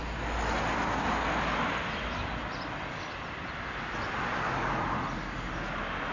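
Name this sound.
traffic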